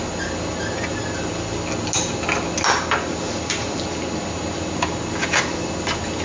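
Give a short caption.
Plastic Lego pieces clicking and tapping as the small carts of a Lego garbage-truck model are tipped, lifted and set down by hand. The clicks are scattered.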